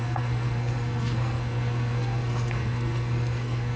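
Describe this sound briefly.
A steady low mechanical hum over a simmering pot of broth.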